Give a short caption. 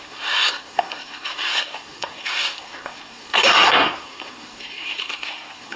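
Apple being peeled with a small knife, light scraping with a knock on the wooden board.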